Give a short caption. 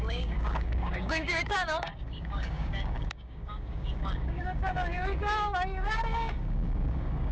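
Voices talking inside a moving car over steady engine and road noise in the cabin.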